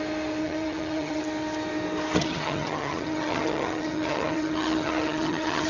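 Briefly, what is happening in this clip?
A few clicks and knocks.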